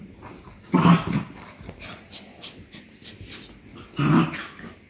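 Two corgis play-fighting, growling in two short loud bursts about a second in and about four seconds in, with quieter scuffling between.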